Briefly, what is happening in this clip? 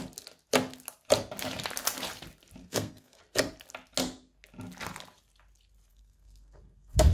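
Crunchy bead-filled slime being kneaded and squeezed by hand, giving dense, irregular crackling and popping.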